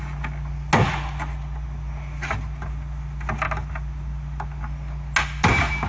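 Plastic trim panel on a Tesla Model S being pulled free, its retaining clips snapping loose: one sharp snap about half a second in, a few light ticks, then two more snaps in quick succession about five seconds in.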